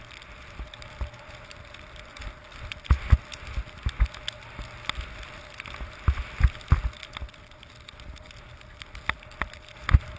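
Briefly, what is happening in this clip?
Skis running fast through deep, cut-up powder snow: a steady rushing of snow with many short low thumps as the skis hit bumps and turns.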